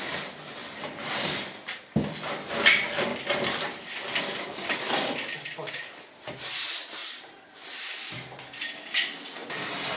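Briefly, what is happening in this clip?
A plastering tool scraping and rubbing over fresh cement render on a wall, in repeated irregular strokes with a few sharper knocks.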